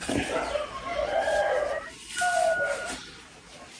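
A rooster crowing faintly: one held, pitched call about a second in, lasting about two seconds. Under it, light rustling of a wig and hair being handled.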